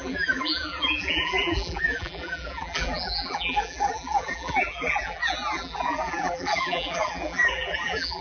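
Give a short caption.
A litter of young Australian Shepherd puppies whining and squealing, many high, thin cries overlapping without a break.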